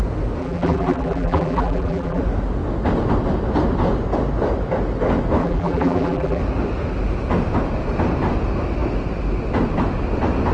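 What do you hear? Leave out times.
Electric commuter train pulling into the platform: a steady low rumble, with the wheels clicking over the rail joints.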